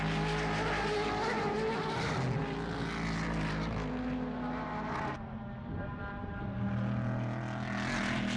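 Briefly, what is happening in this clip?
Race car engines passing at speed one after another, loud, with the engine pitch rising and falling as they go by. The sound changes abruptly several times.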